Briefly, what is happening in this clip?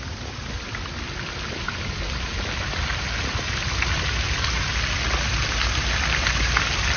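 Fountain jet falling back into a round pool.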